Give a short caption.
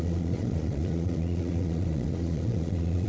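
Cabin noise of a Boeing 737-800 in flight, heard inside the cabin over the wing: its CFM56-7B engines and the airflow make a steady low rumble with a faint hum.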